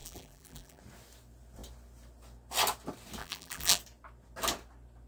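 Small clicks and scrapes from handling a 1/64-scale diecast flatbed tow truck as its bed is slid back and tilted, with the loudest clicks coming close together in the middle and one more near the end, over a faint low hum.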